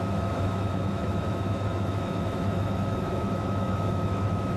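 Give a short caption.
AH-1Z Viper attack helicopter in flight, heard from inside the cockpit: the loud, steady drone of its rotor and twin turboshaft engines, with several steady whining tones over it.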